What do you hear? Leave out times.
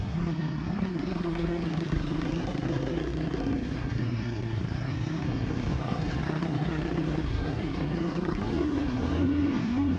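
Motocross motorcycles running and revving, engine pitch rising and falling again and again, with more than one engine heard at once.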